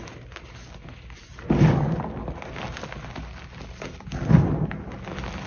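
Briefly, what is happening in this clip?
Hands squeezing and crushing soft gym chalk powder in a bowl: soft crunching and crumbling.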